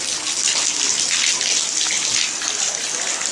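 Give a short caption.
Small waterfall splashing into a rock pool.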